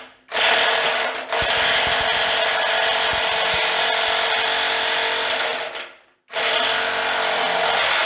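Corded half-inch impact wrench hammering in reverse on a deep socket to break loose a water heater's anode rod plug. It runs in three goes: a short burst, a long run of about five seconds, then another run near the end. The bolt comes loose without rounding off, with a horrific sound.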